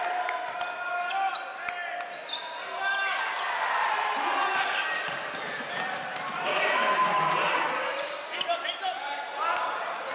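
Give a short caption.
Basketball game in a large gym: a ball bouncing on the hardwood court amid a hubbub of voices, echoing in the hall.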